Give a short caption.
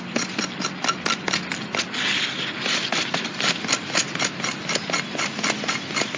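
Knife blade scraping the spine clusters off a fresh nopal (prickly pear cactus) pad, a fast irregular run of scratchy clicks as the blade flicks small pieces off onto the cardboard beneath.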